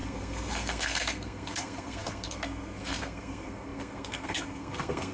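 Small hard plastic toy fish clicking and clattering against each other and a plastic bucket as they are handled: a run of light, irregular taps.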